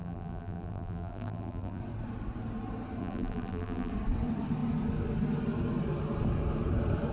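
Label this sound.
engine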